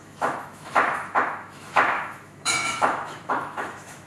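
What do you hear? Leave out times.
Knife chopping on a cutting board, cutting meat into thin slices.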